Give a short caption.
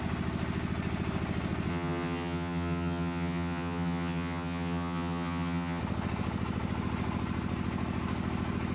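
An engine idling steadily at an even speed, with no revving.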